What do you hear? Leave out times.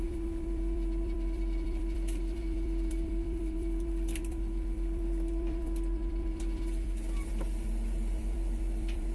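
A fishing boat's engine running steadily with a strong hum.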